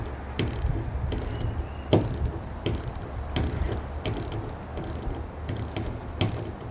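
Ratchet-head torque wrench tightening the small nuts on a fuel injector retaining plate. The ratchet pawl gives faint, irregular clicks, about one to two a second, as the nuts are torqued down to 27 inch-pounds.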